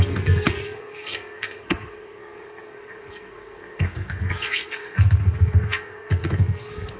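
Typing on a computer keyboard in short bursts of keystrokes, each key landing with a dull low thud. One burst comes at the start, a single tap about one and a half seconds in, then three more bursts after a pause. A steady electrical hum runs underneath.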